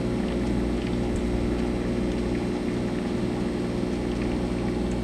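Steady low electrical hum with faint room noise; no distinct event stands out.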